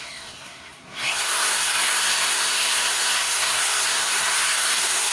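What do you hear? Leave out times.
Corded electric drill running in three long runs against a coconut. Each run spins up with a rising whine and winds down with a falling one, with short pauses between.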